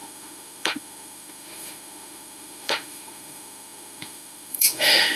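Two sharp computer clicks about two seconds apart, then two fainter clicks and a short soft breath near the end.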